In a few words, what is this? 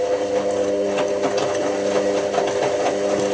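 washing machine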